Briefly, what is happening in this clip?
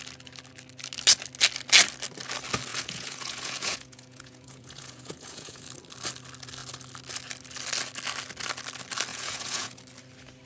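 Thin clear plastic bags crinkling and rustling as a fabric organiser bag is pulled out of its wrapping.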